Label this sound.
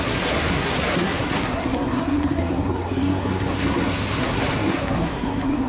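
waves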